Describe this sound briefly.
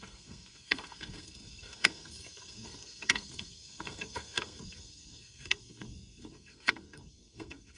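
Irregular sharp metal clicks and clacks from a long screwdriver prying on the flywheel ring gear of a Detroit Diesel 6-71, turning the engine over by hand.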